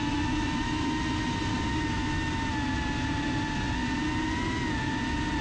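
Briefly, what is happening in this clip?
Onboard sound of a GEPRC CineLog35 cinewhoop FPV drone in flight: its brushless motors and ducted propellers give a steady whine over a rush of air.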